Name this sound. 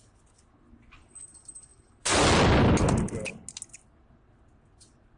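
rifle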